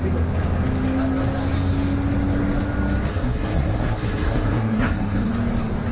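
City bus's engine and drivetrain running at road speed, heard on board: a steady low drone with a whine that holds and then drops in pitch about five seconds in.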